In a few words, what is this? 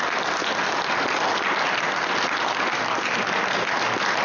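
audience applause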